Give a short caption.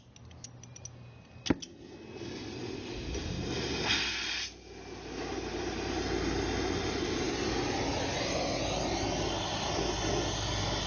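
Scattered clicks and metallic clinks of brazing gear being handled.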